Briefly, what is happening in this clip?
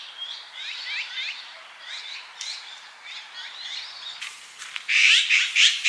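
Small songbirds chirping and twittering among trees.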